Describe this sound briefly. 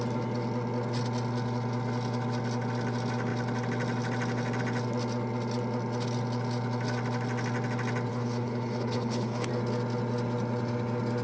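Benchtop drill press motor running steadily with a constant hum, while a die-cast toy's wheels are held against the turning chuck. Faint irregular light ticks sound over the hum.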